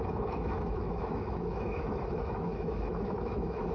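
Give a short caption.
Peckett Class B3 industrial steam locomotive running along the line, heard close from its own coal bunker: a steady, loud mechanical rumble of the engine and its wheels on the rails.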